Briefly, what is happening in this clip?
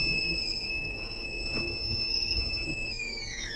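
Stovetop whistling kettle at the boil, giving one high, steady whistle.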